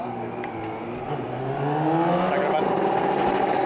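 A racing motorcycle engine running, growing louder and rising slightly in pitch over the second half.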